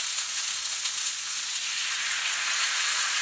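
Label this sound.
frying pan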